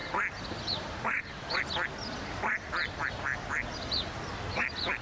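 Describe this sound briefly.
Ducks quacking in short runs of loud, quick quacks.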